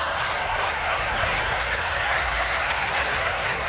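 Audience applauding steadily, a dense even clatter of many hands.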